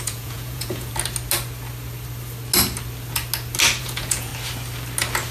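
Small metal clicks and taps of a rifle takedown barrel coupling and its spring sleeve being worked by hand onto the barrel, with two sharper clicks about three and four seconds in, over a steady low hum.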